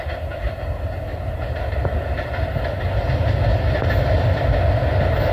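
Regional passenger train approaching, its low rumble and wheel noise growing steadily louder, with a few faint clicks from the rails.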